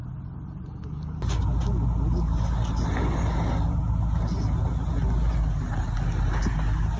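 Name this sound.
vehicle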